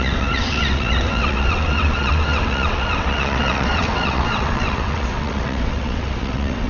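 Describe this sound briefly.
Wind buffeting the microphone over steady city street traffic, a deep continuous rumble.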